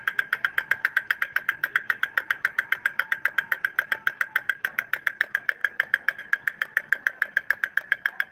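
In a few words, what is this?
toy drum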